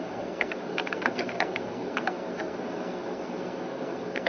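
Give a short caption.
Keystrokes on a computer keyboard typing a console command in quick runs of clicks.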